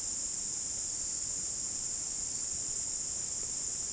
Stereo field recording taken at 6:30PM deep in the woods of rural North Carolina on the eastern seaboard of the United States. Largely free of human sounds.